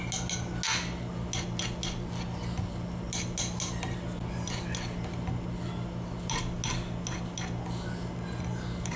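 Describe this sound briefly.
Small kitchen knife cutting on a ceramic plate: quick, irregular taps of the blade against the plate as bell pepper is diced and mushrooms are sliced, over a low steady hum.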